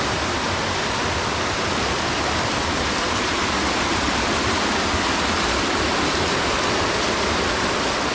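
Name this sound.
river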